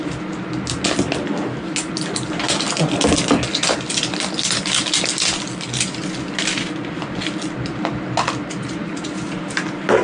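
Plastic wrapper crackling and crinkling as it is peeled off a plastic capsule toy ball, with scattered clicks. Near the end a sharp click as the capsule halves are pried apart.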